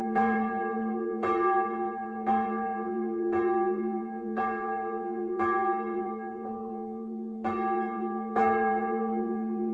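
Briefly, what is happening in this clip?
Single swinging bronze church bell cast by KID Jesenice in 1922.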